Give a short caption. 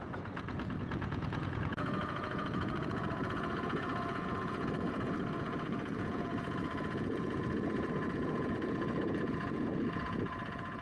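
Single-cylinder diesel engines of two-wheel walking tractors running steadily while pulling loaded trailers.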